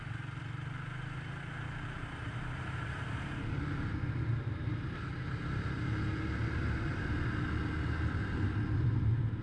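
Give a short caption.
Motorcycle engine running under way on the road, heard from the rider's seat.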